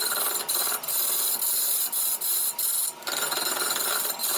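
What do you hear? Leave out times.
Turning tool cutting into a large ebony root blank spinning on a big wood lathe: a loud, rough scraping broken by many sharp ticks.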